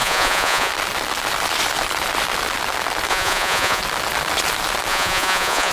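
Steady rain falling, a dense patter of small drop ticks, with one sharper click near the end.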